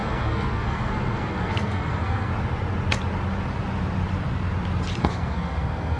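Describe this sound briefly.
Steady low mechanical rumble with a hiss over it and a few faint clicks.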